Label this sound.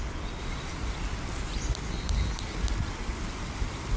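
zoom button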